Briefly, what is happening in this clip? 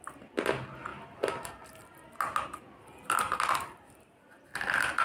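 Slate pencil being chewed with the mouth closed.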